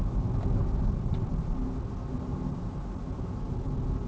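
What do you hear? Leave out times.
Steady road and engine rumble of a car driving, heard from inside the cabin, with a faint steady hum.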